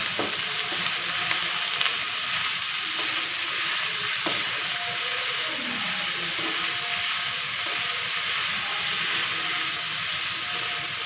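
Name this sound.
frying vegetables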